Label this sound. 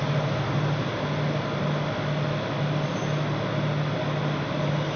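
machine hum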